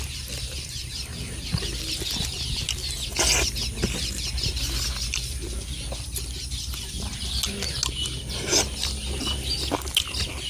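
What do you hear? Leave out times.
Close-up eating sounds of liver curry and rice eaten by hand: chewing, lip smacks and sharp mouth clicks at irregular moments. Chickens cluck in the background over a steady high hiss.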